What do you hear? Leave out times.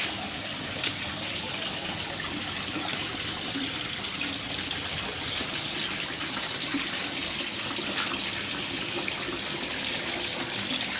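Water pouring and splashing steadily from a small garden water feature, a spout running out of a clay pot.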